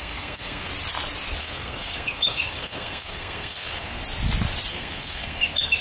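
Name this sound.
footsteps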